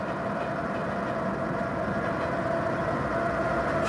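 Diesel engines of Union Pacific freight locomotives running as they pass, a steady heavy drone that grows a little louder. Near the end a high metallic wheel squeal starts.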